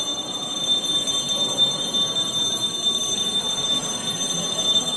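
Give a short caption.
Crowd noise: a large crowd murmuring, with no clear words, under a steady high-pitched whine.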